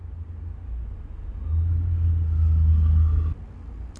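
A low rumble, louder from about one and a half seconds in, that cuts off suddenly shortly before the end.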